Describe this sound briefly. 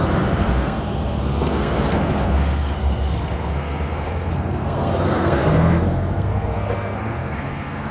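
Highway traffic passing at speed: about four vehicles go by one after another, each swelling and fading, over a low steady engine hum.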